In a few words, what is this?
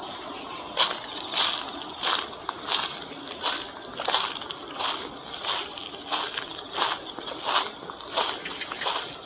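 insects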